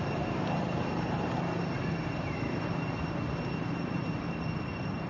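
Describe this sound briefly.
Steady outdoor background noise with a low hum and a constant high-pitched tone.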